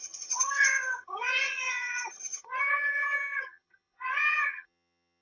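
A domestic cat meowing four times, each meow a drawn-out rising-and-falling call, the last one shorter. A thin high ringing tone sounds under the first second.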